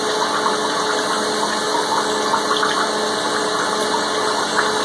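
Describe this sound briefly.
Steady hum and trickle of water from an aquarium-pump cooling loop running through a water-cooled TIG torch.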